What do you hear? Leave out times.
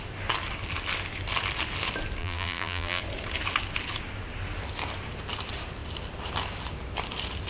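Plastic cling wrap crinkling faintly as hands press it down into a glass bowl of chocolate glaze.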